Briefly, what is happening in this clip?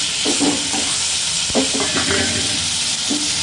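Chopped tomatoes, onions and herbs sizzling in hot oil in a pan, with a steady hiss, while a steel spoon stirs them, scraping against the pan in short irregular strokes.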